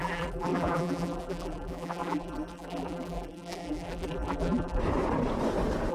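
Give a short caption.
Mountain bike being ridden along a rough, grassy dirt singletrack: tyre noise and dry grass brushing the bike, with frequent knocks and rattles from the bike over the bumps and wind on the microphone.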